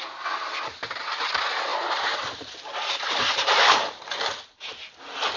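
Scraping and rustling of household objects being shifted and dragged around. It comes in uneven bursts, loudest about four seconds in and again near the end.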